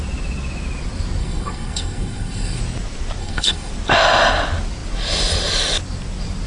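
A man's two heavy breaths, about a second apart, the first one the loudest, with a sharp click just before them.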